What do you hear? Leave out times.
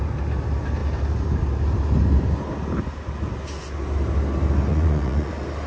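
Heavy diesel dump truck engines running.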